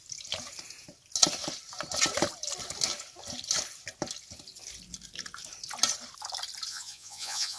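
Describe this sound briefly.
Water poured from a plastic jug splashing and dripping into an aluminium basin as hands wash cauliflower florets, with irregular splashes and short clicks of wet florets and hands against the metal.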